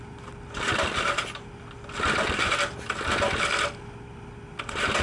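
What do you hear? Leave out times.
Small single-cylinder engine with a GEET fuel processor being pull-started.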